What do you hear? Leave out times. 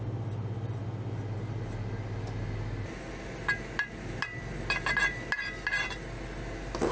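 Cake-decorating sounds.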